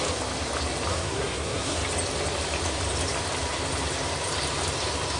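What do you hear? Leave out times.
Batter-coated potato wedges deep-frying in hot oil, a steady sizzle and bubbling.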